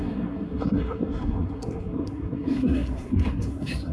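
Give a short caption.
Interior noise of a Hong Kong double-deck tram running: a low, steady rumble with a few scattered knocks and rattles.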